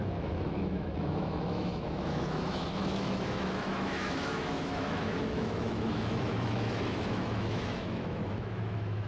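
A pack of V8-powered dirt-track stock cars running flat out around the oval, with a steady, continuous engine drone. The sound swells about three and a half to four and a half seconds in as cars pass closest.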